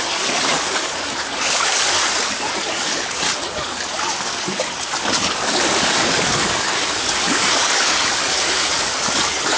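Shallow seawater sloshing and splashing around a person wading and snorkeling: a steady, even rushing wash.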